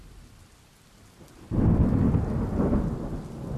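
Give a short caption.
Steady rain with thunder.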